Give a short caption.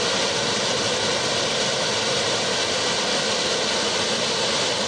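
Small forest brook flowing steadily.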